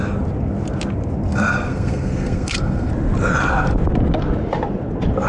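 Handling noise aboard a plastic fishing kayak: scattered sharp knocks and clicks as a fishing rod and gear are moved about, with a few short breaths in between, over a steady low background hiss.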